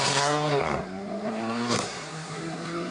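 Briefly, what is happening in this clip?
Several tuned performance cars, among them Audi RS wagons and a BMW M2, accelerating hard past one after another, engines revving up through the gears. Sharp exhaust bangs come several times.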